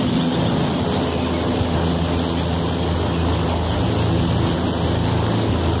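Helicopter's turbine engine and main rotor running steadily while it hovers low and settles onto a landing pad: a constant rushing noise over a low, even hum.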